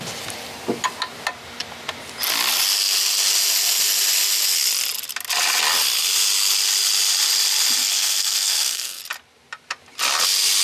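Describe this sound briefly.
Electric ratchet spinning out 13 mm intake manifold bolts through a socket and long extension.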